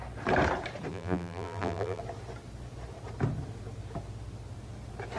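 Plastic air intake box of a Toyota Sienna being worked loose and lifted out of the engine bay: a handful of short knocks, clunks and scrapes, the loudest about half a second in, over a faint low steady hum.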